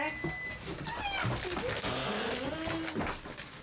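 A dog whining in several high cries that bend up and down: a rising one at the start, another about a second in, then a longer, lower wavering whine.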